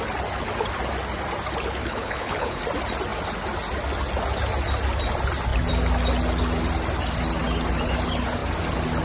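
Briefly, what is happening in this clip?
Water trickling and flowing steadily.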